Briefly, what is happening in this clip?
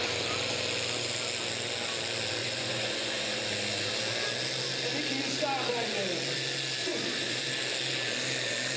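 Diesel pulling tractor on a full-power run.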